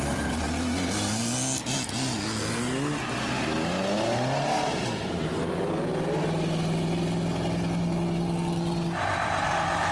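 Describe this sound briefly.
Race cars driving past one after another, their engines revving up and down through gear changes and holding steady notes between.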